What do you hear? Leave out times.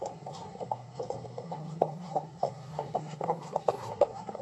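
Rottweiler chewing and gnawing on a plastic drink bottle, working at its cap: a rapid, irregular crackling of plastic crunching under the teeth.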